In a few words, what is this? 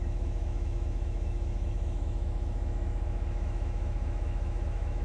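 engine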